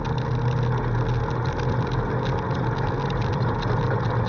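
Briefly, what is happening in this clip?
Polaris RZR side-by-side's engine running steadily under way, with a constant low drone and the rumble and crunch of tyres on a dirt road.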